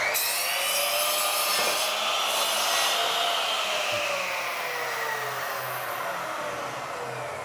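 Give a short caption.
Electric compound miter saw cutting through gypsum plaster cornice.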